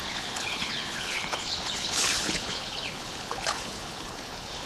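Outdoor ambience: irregular rustling and crackling, loudest about two seconds in and again near three and a half seconds, over a faint chirping of insects.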